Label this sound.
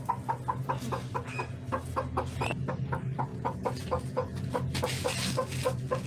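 hen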